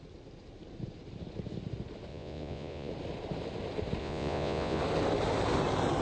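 A car drives up along a snowy track and passes close by. Its engine and the tyres on the snow grow steadily louder as it comes near.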